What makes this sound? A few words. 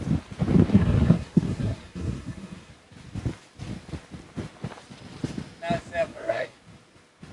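wind noise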